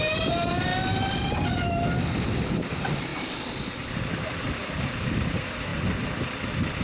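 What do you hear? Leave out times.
Truck-mounted crane's engine and hydraulics working.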